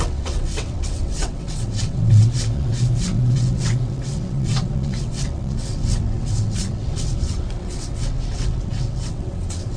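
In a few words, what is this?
trading cards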